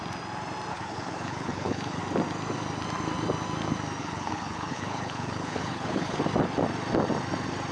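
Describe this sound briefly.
Motorcycle engine running as the bike rides over a rough gravel road, with several sharp knocks from bumps jolting the chest-mounted camera.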